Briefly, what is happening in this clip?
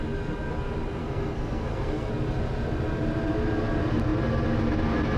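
MBTA commuter train of bilevel coaches rolling past.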